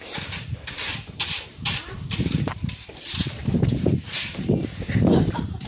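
A plastic muck scoop scraping over a concrete barn floor, pushing manure in a run of rough strokes. Heavier, low rough sounds run through the second half.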